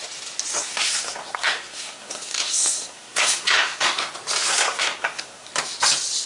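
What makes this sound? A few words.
paper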